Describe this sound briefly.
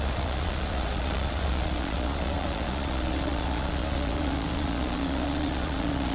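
Sand-and-water slurry gushing steadily out of discharge pipes and spilling over a steel chute, a continuous rushing, with the engines of the pump and excavators running underneath.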